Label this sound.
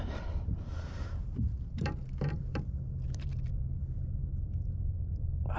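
breathing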